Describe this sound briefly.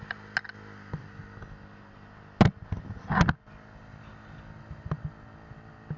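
Motorcycle engine running steadily while riding, with sharp knocks now and then.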